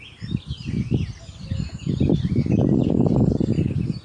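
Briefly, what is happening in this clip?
Small birds chirping and singing throughout.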